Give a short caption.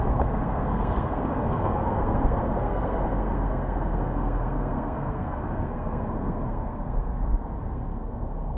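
Car driving through city traffic: steady tyre and engine road noise.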